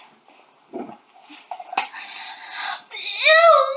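A boy yelping: one high, wavering cry near the end, rising and falling in pitch, after a few faint rustles.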